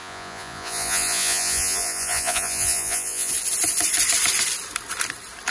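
Granulated sugar poured from a paper bag into a plastic bee feeder tray: a steady hiss that starts about half a second in and stops before the end, followed by a few light crackles of the paper bag.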